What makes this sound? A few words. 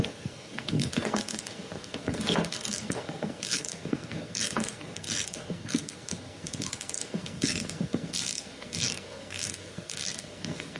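fishing reel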